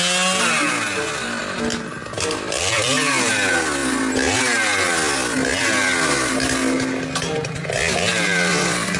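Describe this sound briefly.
Gasoline chainsaw running at high speed as it cuts through a log.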